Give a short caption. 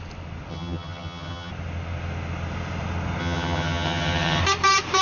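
Heavy trucks' engines building as they pass close, with truck horns tooted.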